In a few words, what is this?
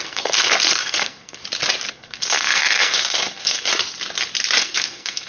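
cellophane wrap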